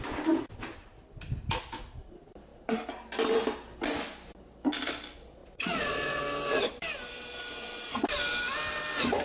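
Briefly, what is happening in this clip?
Cordless drill-driver driving screws into particleboard cabinet panels.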